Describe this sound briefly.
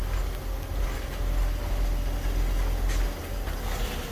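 City bus running, heard from inside the passenger cabin: a steady deep engine and road rumble with a faint whine that dips and rises in pitch, and a few brief rattles.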